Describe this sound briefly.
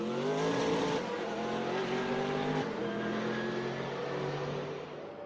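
Sauber-Mercedes C11 Group C car's M119 5.0-litre twin-turbo V8 at racing speed, pulling up through the gears with repeated upshifts. Several times it sweeps past with a quick drop in pitch.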